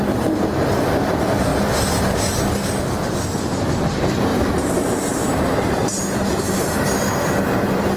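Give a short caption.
Autorack freight cars rolling past close by: a steady loud rumble of steel wheels on rail. Short high-pitched wheel squeals come through several times as the train takes the curve.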